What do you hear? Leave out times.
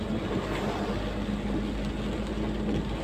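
Diesel truck engine running steadily under way, heard inside the cab, over the hiss of heavy rain and tyres on a wet road.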